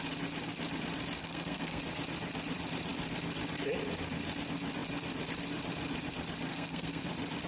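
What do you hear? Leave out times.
Ignition-system trainer running at a raised speed: a steady motor hum with a fast, even ticking of the spark plug firing.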